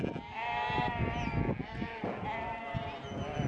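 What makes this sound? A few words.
sheep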